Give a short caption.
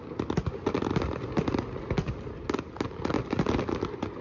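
Fireworks display: a continuous barrage of aerial shell bursts and crackling.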